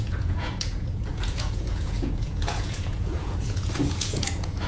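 Plastic candy-bar wrapper crinkling as it is handled and torn open: a string of crisp crackles with a few sharper clicks, the loudest about half a second in and twice near the end.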